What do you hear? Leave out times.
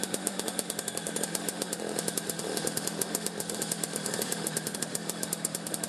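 Eskimo Shark 71 cc two-stroke gas ice auger engine, cold-started after months in storage on freshly mixed fuel.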